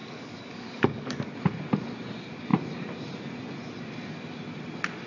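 Aerial fireworks shells bursting at a distance: about five sharp booms between a half and two and a half seconds in, then two more near the end, over a steady hum of city background.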